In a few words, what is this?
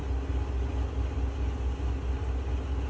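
boat engine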